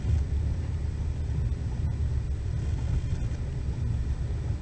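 Passenger train running, heard from inside the carriage: a steady low rumble of wheels on rails, with a couple of faint clicks.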